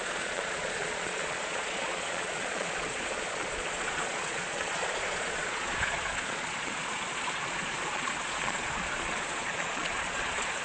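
Mountain stream running over rocks in small cascades: a steady rush of water.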